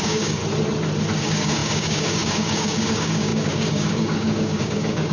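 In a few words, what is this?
engine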